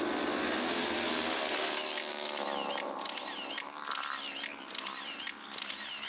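Engine noise that fades away over the first two seconds. It is followed by a run of sharp ratcheting clicks, two to three a second, each with a short swooping ring.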